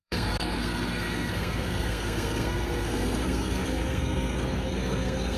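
Kobelco SK250 crawler excavator's diesel engine running steadily as the machine digs soil and loads it into a dump truck. The sound cuts in suddenly just after the start.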